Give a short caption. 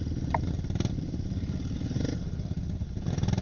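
Dirt bike engine running at trail speed over rough, rocky ground, its sound swelling and easing, with rattling throughout.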